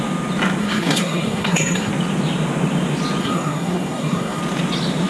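A large black bird pecking at a pile of dried corn kernels on a wooden deck rail, giving a few sharp taps and clicks between about a half and one and a half seconds in. Behind it are faint distant bird chirps and a thin high tone that comes and goes.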